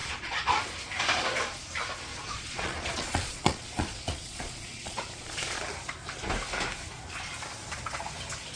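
A child's quick running footsteps thudding on the floor about halfway through, a few short knocks over quiet room noise.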